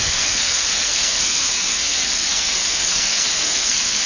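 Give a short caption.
Heavy tropical-storm rain pouring steadily onto a swimming pool and paved deck: a loud, even hiss.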